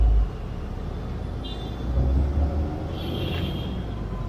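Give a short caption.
Busy city road traffic heard from a slowly moving car: a steady low engine and tyre rumble from the surrounding buses, cars and taxis.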